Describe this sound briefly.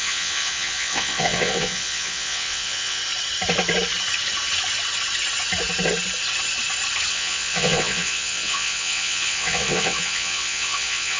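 Water running steadily from a bathroom tap into a sink while someone lathers soap and washes their face.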